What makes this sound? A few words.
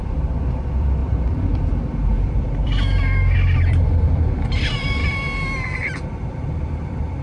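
kitten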